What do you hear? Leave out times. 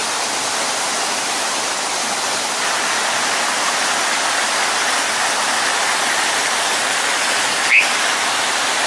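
Steady rush of a flowing stream.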